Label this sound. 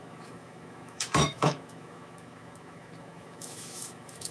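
human breath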